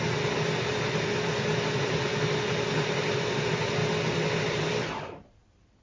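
Handheld stick blender running steadily in a glass jar, puréeing green curry paste ingredients, then winding down and stopping about five seconds in.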